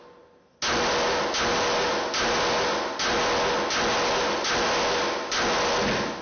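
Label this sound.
pistol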